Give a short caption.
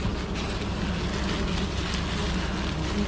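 A swarm of disturbed wild honey bees buzzing around their opened nest as a steady drone, with faint rustling and clicks from the comb being handled.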